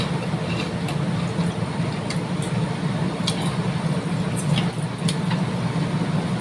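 Eating sounds: chewing and slurping bakso meatball soup, with scattered light clicks of a metal spoon and fork against the bowl, over a steady low hum.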